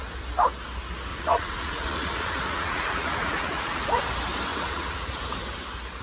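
A small dog yipping four times, three quick yips in the first second and a half and one more about four seconds in, over a steady rushing background noise.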